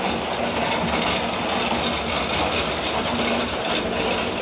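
Manual pallet jack loaded with a crated air compressor being pushed over rough asphalt: a steady rolling rattle and rumble from its small hard wheels and the load.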